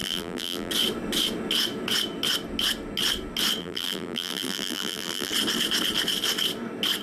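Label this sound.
wire brush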